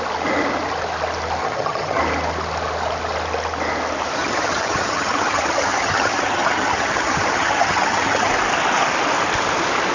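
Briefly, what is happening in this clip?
Small rocky woodland stream flowing: a steady rushing babble of water.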